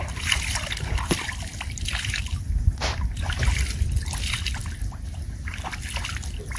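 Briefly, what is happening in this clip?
River water scooped up in cupped hands and splashed onto a face, with several irregular splashes and water dribbling back from the hands.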